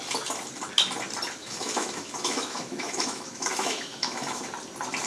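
A person chugging water fast from a plastic water bottle: irregular glugging and gulping swallows.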